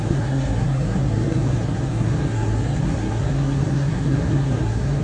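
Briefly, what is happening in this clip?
ATV engine heard on board, running steadily as the quad rides along a dirt trail.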